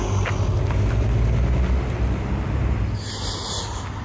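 Steady low rumble of vehicle engines and road traffic on a busy road, with a brief hiss near the end.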